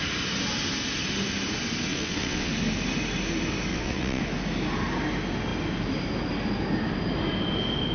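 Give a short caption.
A train running on the rails.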